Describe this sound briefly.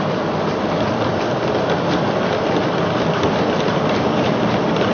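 O gauge model diesel locomotive and coal hopper wagons running on the track: a steady rolling rumble with a faint even hum and scattered light clicks from the wheels.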